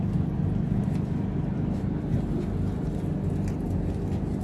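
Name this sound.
cat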